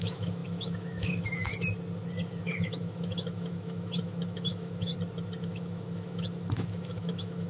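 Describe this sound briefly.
Newly hatched chicken chick peeping in short, high chirps, with a couple of sharp taps.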